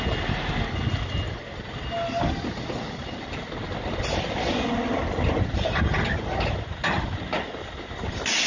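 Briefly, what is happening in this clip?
Hook-lift truck's diesel engine running while its hook lift drags a steel roll-off container off a flatbed trailer, with several metal clanks.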